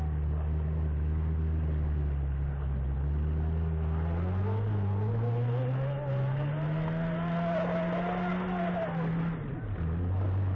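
Small hatchback's engine held at high revs, its front wheel spinning and smoking on gravel as the car tries to climb out of a ditch. The revs climb steadily through the middle and fall back shortly before the end.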